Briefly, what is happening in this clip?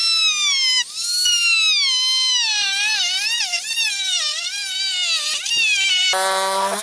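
Handheld rotary tool with a cut-off disc cutting a plastic car undertray: a high-pitched motor whine that sags in pitch each time the disc bites into the plastic and climbs back as it eases off.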